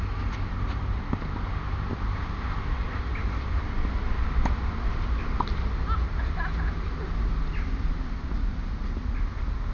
tennisbaan, verkeer
tennis court